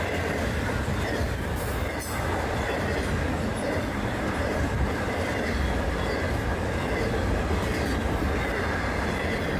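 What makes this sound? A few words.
freight train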